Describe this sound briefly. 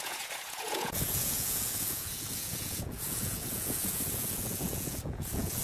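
Wood lathe spinning a glued-up segmented wooden blank while a turning tool shaves it, a steady hiss of cutting with shavings flying off.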